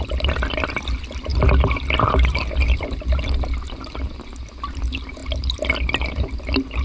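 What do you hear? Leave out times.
Shallow river current flowing over cobbles, heard from a camera under the water: an uneven gurgling with many small pops and crackles, swelling louder now and then over a low rumble.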